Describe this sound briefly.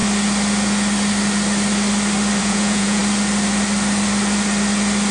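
Light benchtop drill press running, its stub-length drill cutting holes in an O1 tool-steel blank held in a milling vise, a steady motor hum.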